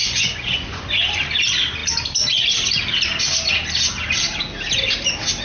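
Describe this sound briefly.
Birds calling in a dense, continuous run of short, sharp calls, over a low steady hum.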